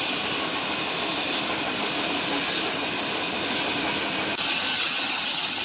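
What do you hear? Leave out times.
Large band saw running, its blade cutting through a wooden log: a loud, steady rushing noise whose tone shifts a few times.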